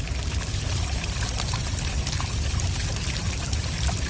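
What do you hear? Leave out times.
Small rock fountain: several low water jets splashing steadily onto stones.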